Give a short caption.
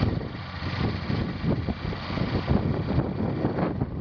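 John Deere 2840 tractor's six-cylinder diesel engine running, loud and uneven in level.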